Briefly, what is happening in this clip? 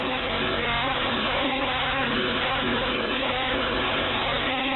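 Steady electrical hum with hiss: a buzz with evenly spaced overtones that never changes pitch, the noise picked up on the audio line of an analog FPV video receiver and DVR rather than any sound of the quadcopter's motors.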